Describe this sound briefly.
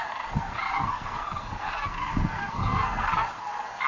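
A large flock of sandhill cranes calling continuously, many rolling, bugling calls overlapping into a dense chorus.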